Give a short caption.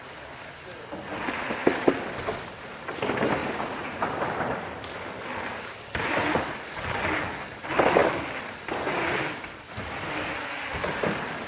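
Mountain bike being ridden: tyre and rattle noise that swells and fades in waves.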